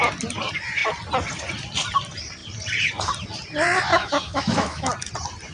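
Chickens clucking, with short calls scattered through and the clearest ones around two and a half and three and a half seconds in.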